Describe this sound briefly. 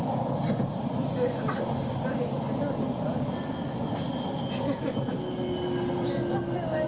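Tram running on its rails, heard from inside the driver's cab: a steady rumble of wheels on track with the electric traction motors whining.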